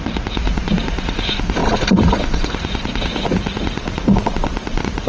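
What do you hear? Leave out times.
Handling noise in a fishing kayak: a few sharp knocks.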